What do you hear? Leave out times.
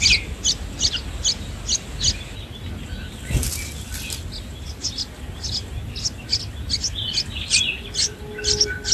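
Red-whiskered bulbul nestlings begging at the nest.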